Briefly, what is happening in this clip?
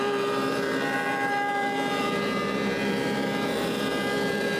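Woodmaster 725 planer running with a steady whine while its cutterhead planes a spalted apple slab.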